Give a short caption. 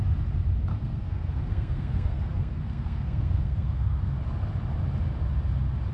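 Wind buffeting the action camera's microphone in a steady low rumble, over the wash of open water.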